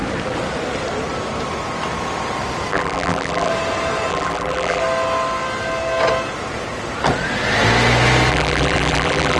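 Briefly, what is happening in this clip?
Street traffic on a wet road.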